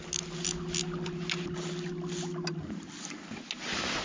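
Baitcasting reel whirring steadily for about three seconds as the line pays out or is reeled in, then stopping abruptly, with a few light clicks of the reel and rod handling.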